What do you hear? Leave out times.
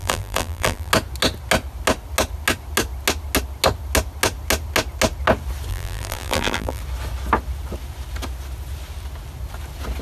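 Hammer striking pallet wood.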